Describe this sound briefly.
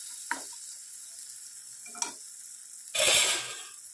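Onion, tomato and ground spices sizzling in hot oil in a non-stick kadai while a steel spatula stirs and scrapes the pan in quick, irregular strokes, frying the masala.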